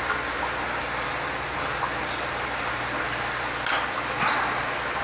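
Water running steadily out of the leaking seam between a polycarbonate tank window and the bowed plastic tank wall. A few faint ticks, and one sharp metal click about three and a half seconds in from the wrench and vise grips on the window's bolts.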